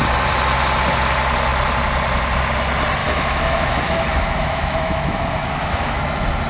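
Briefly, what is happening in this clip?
A large engine or machinery running steadily with a deep, constant drone.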